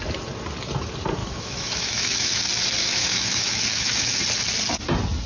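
Bacon sizzling in a frying pan. The sizzle grows louder about one and a half seconds in and drops back a few seconds later with a short knock.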